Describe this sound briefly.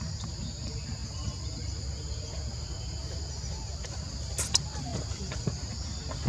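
Steady chorus of insects droning in two high, unbroken bands over a low background hiss.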